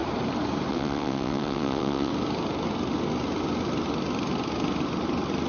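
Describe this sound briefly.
Steady drone of wooden fishing boats' engines as the boats motor past, with no sudden changes.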